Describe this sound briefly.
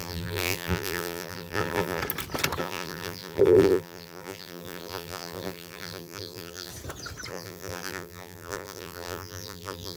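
Several dogs eating wet rice mush from a tyre feeder: a steady run of small wet lapping and chewing clicks.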